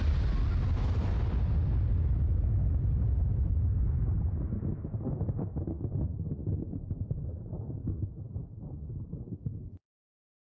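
Aftermath of a large explosion: a deep rumble whose upper hiss fades over several seconds, leaving a low rolling rumble with scattered crackles. It cuts off suddenly about ten seconds in.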